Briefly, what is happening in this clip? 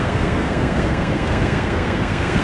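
Surf washing and breaking on the beach, with wind buffeting the microphone in a steady low rumble.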